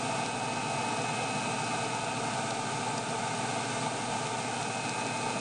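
Small shop dust collector's blower running steadily, air rushing through its 4-inch flex hoses, with a faint steady whine over the rushing noise.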